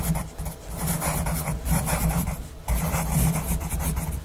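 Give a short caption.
Coloured pencil scratching on paper in many quick shading strokes, faint and continuous, with a couple of brief pauses.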